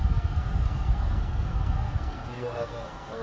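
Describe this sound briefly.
Steady hum inside a car's cabin as it sits with the engine running.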